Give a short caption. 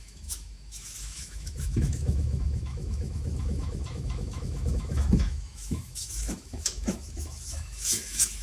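A raised Mercedes E-Class front wheel being rocked side to side by hand to check for tie-rod play.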